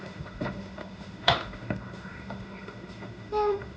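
Hands kneading sticky, fluffy shaving-cream slime in a plastic tub: quiet squishing with a few short sharp squelches, the loudest about one and a half seconds in.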